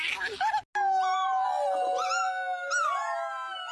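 A small dog howling in long, wavering notes, with a woman's voice howling or singing along. It follows a brief snatch of small-dog yapping that cuts off abruptly just under a second in.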